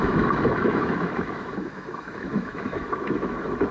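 Sea water sloshing and lapping around a camera held at the surface, uneven and rising and falling, with wind on the microphone.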